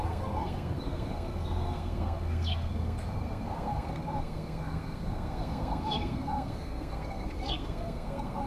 Av Roma, Andrade, León, Gto., Mexico - Afuera de la escuela primaria La Salle Andrade durante la cuarentena por COVID-19 en el primer día de la fase 3.
Outside La Salle Andrade Elementary School during COVID-19 quarantine on the first day of Phase 3.
Normally at this time, it is full of people and cars that come to pick up the children after leaving their classes. Now it is almost alone.
(I stopped to record while going for some medicine.)
I made this recording on April 21st, 2020, at 2:17 p.m.
I used a Tascam DR-05X with its built-in microphones and a Tascam WS-11 windshield.
Original Recording:
Type: Stereo
Normalmente a esta hora aquí está lleno de gente y coches que vienen a recoger a los niños a la salida de sus clases. Ahora está casi solo.
(Me detuve a grabar al ir por unas medicinas.)
Esta grabación la hice el 21 de abril 2020 a las 14:17 horas.